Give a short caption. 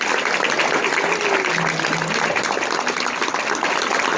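A roomful of people applauding steadily, with a few voices heard among the claps.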